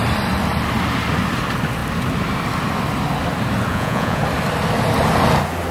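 Blustery snowstorm wind buffeting the microphone, over a steady rumble of street traffic. The hiss swells about four and a half seconds in, then the sound drops suddenly just before the end.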